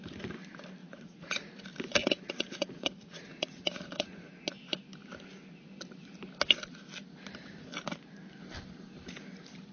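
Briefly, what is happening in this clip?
Metal fishing pliers clicking and scraping on a hook in a northern snakehead's mouth as it is worked free: a run of irregular sharp clicks.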